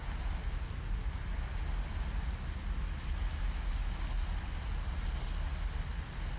Düsseldorf, Hofgarten, Fontänenbrunnen
Rauschen des Fontänenbrunnens " de gröne jong" und das Rauschen des Verkehrs von der Hofgartenstrasse, an einem leicht windigen Nachmittag
soundmap nrw: topographic field recordings & social ambiences